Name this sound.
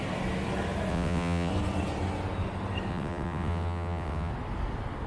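car engine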